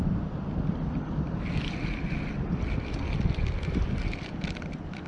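Wind buffeting the microphone, with a spinning reel being cranked from about one and a half seconds in: a steady thin whir as line is retrieved, joined by a run of quick clicks in the second half.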